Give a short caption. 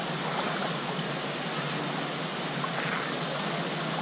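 Shallow stream running over rocks: a steady rush of flowing water, close to the microphone.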